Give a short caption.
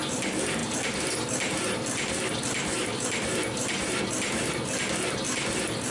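Deckel FP1 milling machine cutting steel.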